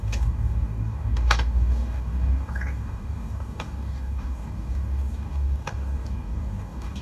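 Scattered sharp clicks and light knocks of plastic parts being handled and turned while a table ring light is put together, the loudest about one and a half seconds in, over a low rumble of handling. A brief faint rising squeak about two and a half seconds in.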